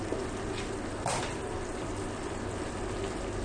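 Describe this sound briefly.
Sliced porcini mushrooms simmering in a frying pan of olive oil and a little water, a steady bubbling sizzle.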